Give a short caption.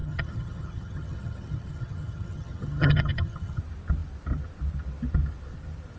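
Hands handling and knocking parts at the cowl below the windscreen of a car's engine bay.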